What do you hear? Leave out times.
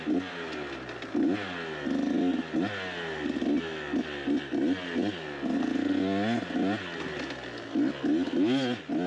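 KTM 125 SX two-stroke dirt bike engine being ridden hard, revving up and falling back again and again as the throttle is opened and closed.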